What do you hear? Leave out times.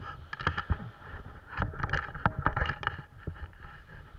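Wind buffeting a close action-camera microphone.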